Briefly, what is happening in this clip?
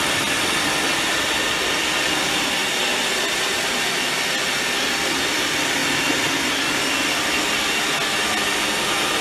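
iRobot Roomba 605 robot vacuum running steadily in Spot cleaning mode on a hard floor: an even rushing noise from its vacuum fan and brushes, with several steady high whines on top.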